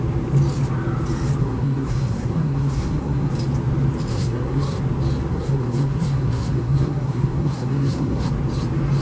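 Ming Shi 2000S adjustable double-edge safety razor scraping through lathered stubble in many short, quick strokes, each a brief crisp rasp, over a steady low hum.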